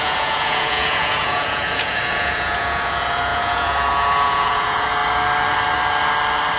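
Small handheld hair dryer running steadily: a motor whine with a few faint steady tones over the rush of air.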